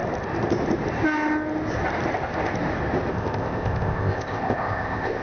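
Electric train running along the track, heard from the cab, with the clicking of wheels over the rails. About a second in, a train passes on the other track and a short horn blast sounds for about half a second.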